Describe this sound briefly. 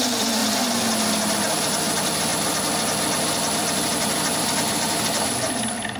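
Smarty AT-300 lathe's belt drive and spindle running at close to 2000 rpm, driven by a 750 W three-phase motor on a VFD, with a steady high whine.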